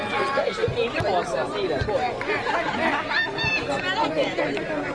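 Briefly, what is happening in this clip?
Many voices calling and shouting over one another, from the players and the sideline spectators of a children's football game, with no single clear speaker.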